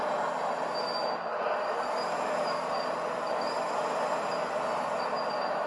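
Steady mechanical running noise with a faint high whine that comes and goes, from the RC excavator's hydraulic pump and drive working.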